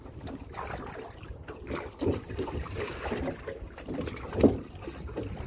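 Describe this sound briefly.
A pair of oars rowing a small fishing boat.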